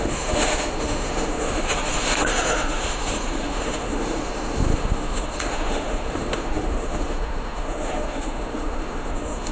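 Bonsai scissors snipping back lime shoots, a few sharp clicks spaced a few seconds apart, with leaves rustling as hands move through the foliage.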